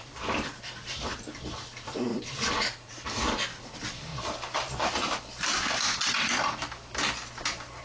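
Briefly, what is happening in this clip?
A Jack Russell terrier and a springer spaniel play fighting on a shaggy blanket: a run of short dog vocal noises, snuffles and scuffling.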